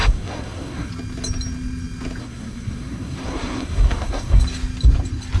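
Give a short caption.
A boat's motor runs with a steady hum as the boat turns.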